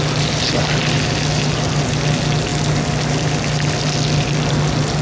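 Scallops sizzling softly in butter and oil in a skillet being swirled, off the heat, over a steady low hum.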